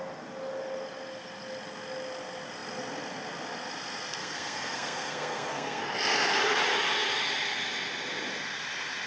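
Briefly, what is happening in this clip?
Boeing 777 freighter's GE90 turbofan engines at climb power overhead: a steady jet noise with several held tones that swells slowly.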